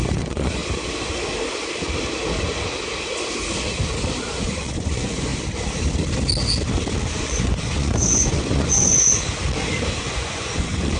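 Deccan Queen express passenger coach running at speed, its wheels rumbling steadily on the rails, with a few short, high-pitched wheel squeals in the second half.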